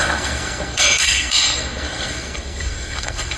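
Wall light switches clicking: three sharp clicks about a third of a second apart, then one more just before the light comes on, over a faint steady low hum.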